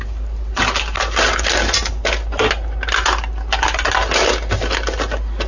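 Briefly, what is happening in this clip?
Clicks, knocks and fabric rustling as a plastic food container and a cutlery case are packed into a padded fabric lunch bag.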